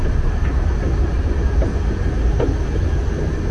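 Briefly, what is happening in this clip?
Steady low mechanical rumble of a running escalator and underground metro-station machinery, with a few faint clicks.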